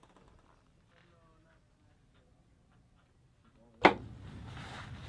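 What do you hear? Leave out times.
Sharp metallic clicks and knocks of a steel military ammunition can's lid latch being handled.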